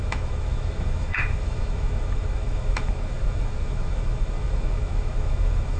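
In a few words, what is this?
trackpad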